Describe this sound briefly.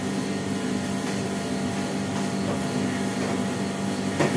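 Steady low machine hum.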